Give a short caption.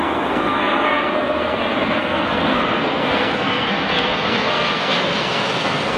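Boeing 777-300ER airliner's GE90 turbofan engines passing low overhead on final approach to land: a broad jet rush that swells as it nears.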